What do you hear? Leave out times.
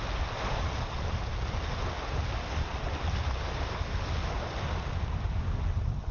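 Small waves breaking and washing up a sandy beach, a continuous hiss of surf that ebbs briefly a couple of times, over a steady heavy rumble of wind on the microphone.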